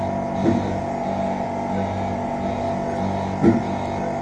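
Steady hum of operating-room machines with a faint regular pulsing about every two-thirds of a second, and two brief soft knocks, one about a second in and one near the end.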